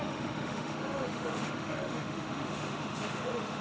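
A vehicle engine idling steadily, with faint voices talking in the background.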